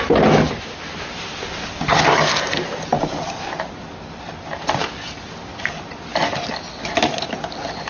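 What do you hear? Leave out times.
Handling noises as a model airplane engine with a wooden propeller is lifted out of a cardboard box.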